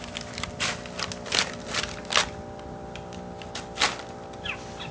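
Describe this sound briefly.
Crumpled brown packing paper crinkling and rustling in irregular short bursts as a ragdoll kitten rolls and plays on it while being petted.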